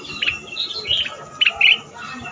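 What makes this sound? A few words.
bulbul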